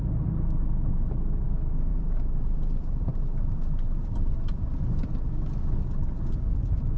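Truck engine running with a steady low rumble, with a few faint ticks over it.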